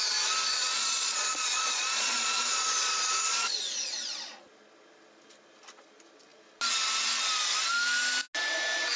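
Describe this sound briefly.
Power saws cutting wooden boards.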